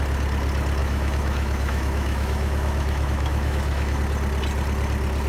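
Small vineyard tractor's engine running steadily as it pulls a hand-guided plough through the soil between young vines, a constant low drone.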